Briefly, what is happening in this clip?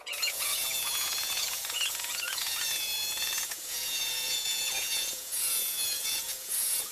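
A plastered wall being sanded and scraped by hand: continuous scratchy rubbing strokes.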